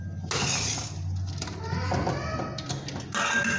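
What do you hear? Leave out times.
Metal spoon scooping par-boiled rice and scraping and clinking against the rims of an aluminium cooking pot and a steel colander, in three short bursts with a brief metallic ring.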